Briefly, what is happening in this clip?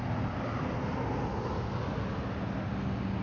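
Bombardier Global 6000 business jet's two rear-mounted Rolls-Royce BR710 turbofans at takeoff power, growing louder as the jet accelerates down the runway toward the listener. Its engine tones and whine slide down in pitch as it passes at its loudest, and the noise carries on strongly as the jet lifts off and climbs away.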